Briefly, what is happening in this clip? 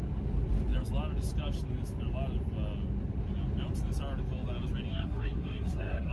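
A man talking over the steady low drone of a semi-truck's diesel engine and road noise inside the moving cab.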